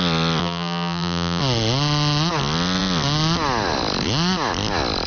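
Stihl MS 261 two-stroke chainsaw cutting through a cedar trunk under full throttle, its engine note dipping and recovering over and over as the chain loads up in the wood. Near the end it is let off, gives one short rev, and drops back.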